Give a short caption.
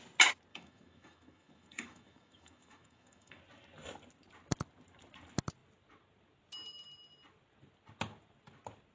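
Cooking utensils clinking and knocking against a non-stick pan, an aluminium pot lid and a ceramic serving bowl.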